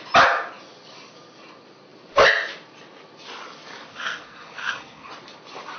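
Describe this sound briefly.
Dog barking in play while a bulldog and a shorty bull wrestle.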